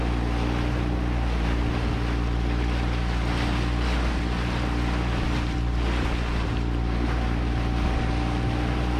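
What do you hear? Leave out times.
A small motorboat's engine running at a steady speed, under the rush and splash of water along the hull and wind buffeting the microphone.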